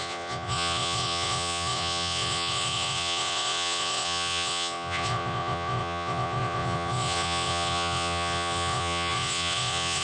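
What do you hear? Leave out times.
Table saw running with a steady whine while ripping thin strips of wood. The harsher cutting noise comes and goes over several passes.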